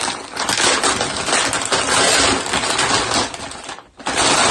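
A gift bag and its wrapping rustling and crinkling as a present is pulled out of it, in uneven swells with a short lull about four seconds in.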